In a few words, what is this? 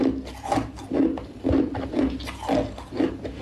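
ice chewing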